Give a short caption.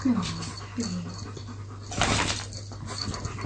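German Shepherd panting in quick, rhythmic breaths with its mouth open.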